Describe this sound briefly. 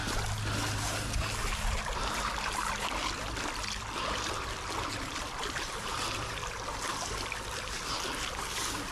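River water flowing steadily, with scattered rustles and clicks as a magnet-fishing rope is hauled in hand over hand through the bankside grass.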